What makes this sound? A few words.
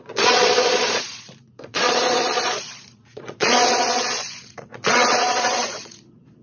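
cordless drill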